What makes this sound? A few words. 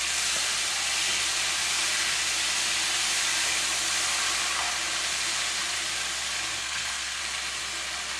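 frying meat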